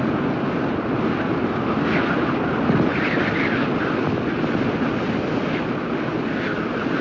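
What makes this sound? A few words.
ambient noise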